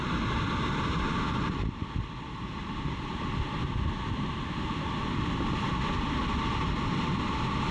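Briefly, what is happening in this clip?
Tall waterfall rushing: a loud, steady roar of falling water.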